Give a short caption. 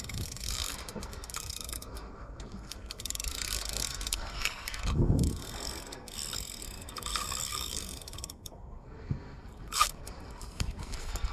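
Spinning fishing reel being cranked in several short spells, its gears giving a fine ticking rasp.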